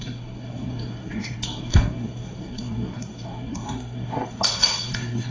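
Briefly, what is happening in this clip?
Eating sounds at a table: scattered small clicks and clinks on dishes.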